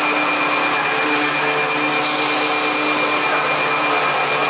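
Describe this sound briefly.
Richpeace three-deck automatic single-needle quilting machine running: a steady mechanical whir of its motors with a thin high whine.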